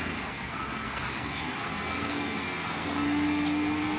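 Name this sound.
wheel loader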